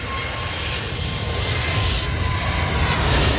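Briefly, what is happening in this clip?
Twin-engine Airbus A320-family jet airliner taking off, its turbofans at takeoff power.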